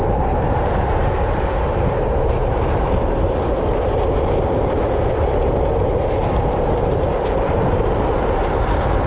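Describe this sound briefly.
Longboard urethane wheels rolling fast on asphalt, a steady roar that dips briefly a couple of times, with wind rumbling on the microphone.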